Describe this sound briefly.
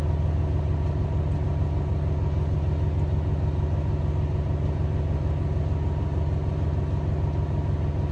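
Diesel engine of a Tosa Kuroshio Railway 9640-series railcar idling steadily with a deep hum, heard from inside the cabin while the car stands still.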